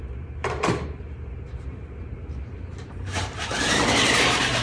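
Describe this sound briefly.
Handling noise from the phone filming on a desk as it is moved and adjusted: a few light knocks.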